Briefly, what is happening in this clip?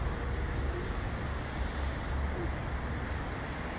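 Road traffic noise: a steady rumble of cars and other vehicles passing through an intersection.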